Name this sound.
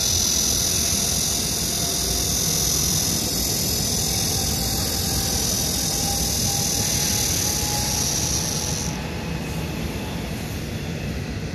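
cicada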